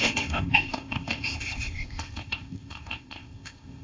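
A cat chattering: a run of quick, irregular clicks with a few short squeaky chirps near the start, the way a cat chatters while watching prey through a window.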